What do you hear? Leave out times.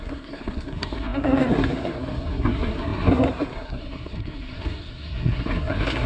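Mountain bike rolling fast down a dirt trail: a steady rumble of tyres on the ground, with frequent knocks and clatters as the bike hits bumps and roots.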